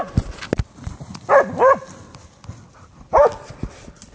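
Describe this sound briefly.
Spitz hunting dog barking repeatedly, singly and in quick runs of two or three with short gaps, baying at a badger to hold it.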